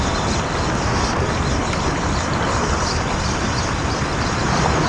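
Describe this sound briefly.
Steady rushing outdoor noise of wind and shallow seawater, even and unbroken.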